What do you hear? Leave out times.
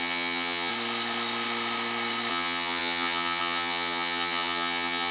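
Vacuum pump and heat gun running together: a steady electric-motor hum with an airy hiss, the pump drawing the heat-softened plastic sheet down over the mould on the vacuum-forming plate.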